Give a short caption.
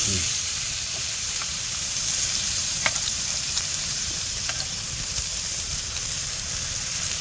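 Assorted beef intestines and green onions sizzling steadily on a hot round grill pan, with a few light clicks of chopsticks and tongs against the pan.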